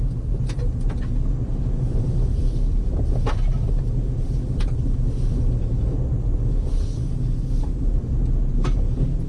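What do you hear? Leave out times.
Chevy Colorado ZR2 pickup driving slowly over an off-road obstacle course: a steady low rumble, with wind on the microphone and a few brief knocks.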